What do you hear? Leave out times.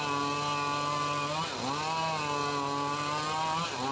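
Homemade engine-driven circular saw bench ripping mahogany boards.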